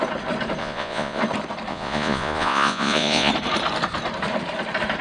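Hand cart loaded with a bucket of tools rolling over gravel, wheels crunching and the tools rattling with many small clicks.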